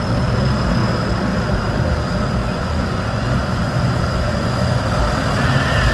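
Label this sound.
tractor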